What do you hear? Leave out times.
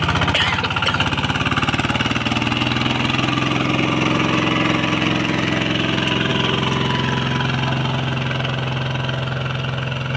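Single-cylinder diesel engine of a two-wheel hand tractor running steadily under load as its cage wheels churn through a flooded rice paddy.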